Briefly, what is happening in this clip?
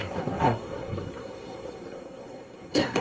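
Aluminium cooking pot and steel plate being handled on a stone counter.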